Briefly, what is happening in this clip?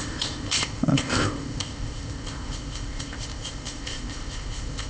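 Crosshead screwdriver turning small screws into a plastic tracking-unit housing.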